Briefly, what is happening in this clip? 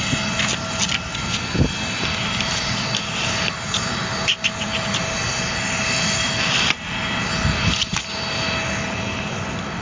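An aircraft engine runs steadily with a constant whine over outdoor noise. Voices and handling clicks come and go.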